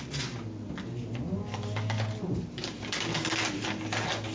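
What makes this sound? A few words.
plastic bag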